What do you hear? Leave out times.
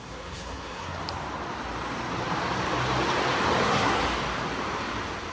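A car passing on the street.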